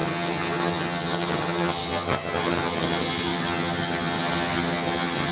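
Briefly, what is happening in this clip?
Fire engine running close by at the scene.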